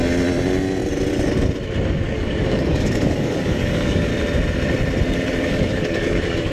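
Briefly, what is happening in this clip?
Motorcycle engine heard from the rider's helmet.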